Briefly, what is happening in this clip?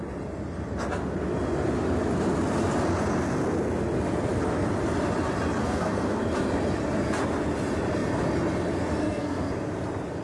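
Freight train locomotive's air horn sounding three blasts, long, short and long, the last falling in pitch as it passes, over the low drone of the engine.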